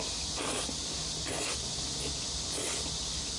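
A person slurping jjajangmyeon (black-bean-sauce noodles) off chopsticks: four short, noisy sucks about a second apart.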